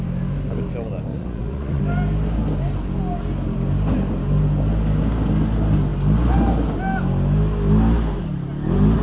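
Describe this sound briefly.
Polaris RZR side-by-side engines running hard and revving up and down on a steep dirt and rock climb, the throttle rising and falling with the machine's progress.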